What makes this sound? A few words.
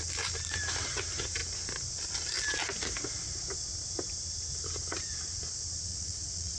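broadhead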